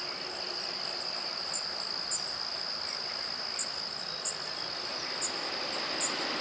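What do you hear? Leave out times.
Insects trilling: a steady, unbroken high trill.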